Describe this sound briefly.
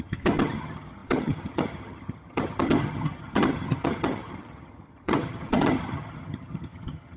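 Fireworks going off.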